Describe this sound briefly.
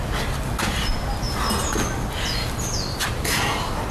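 Hands and feet hitting a dirt and gravel path during repeated burpees.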